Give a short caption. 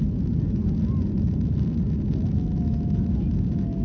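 Steady low rumble inside the cabin of a Boeing 737-800 taxiing, its CFM56-7B engines at low power, holding an even level throughout.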